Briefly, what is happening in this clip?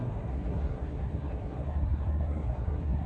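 TGV high-speed train running away down the line: a low, steady rumble.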